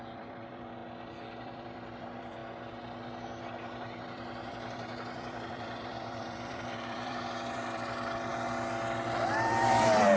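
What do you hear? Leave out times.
Yamaha V-Max two-stroke outboard on a speedboat running flat out, approaching from a distance with its steady engine note growing louder.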